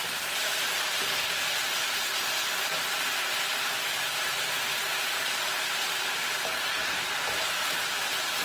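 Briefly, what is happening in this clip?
Chopped mushrooms and beef strips sizzling steadily in a hot wok as they are stirred with a spatula, with a couple of brief clicks from the spatula against the pan.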